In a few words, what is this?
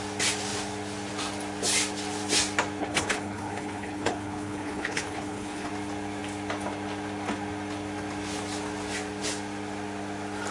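cable connectors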